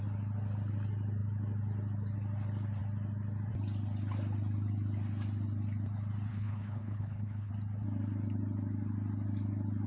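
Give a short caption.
A small boat engine running steadily at an even low hum.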